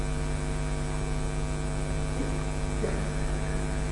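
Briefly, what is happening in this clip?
Steady electrical mains hum: a low, even drone with many evenly spaced overtones.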